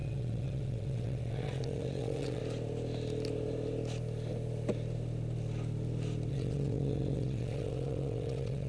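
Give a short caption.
Snowmobile engine idling steadily.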